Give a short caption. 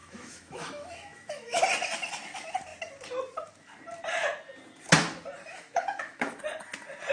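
Several people laughing.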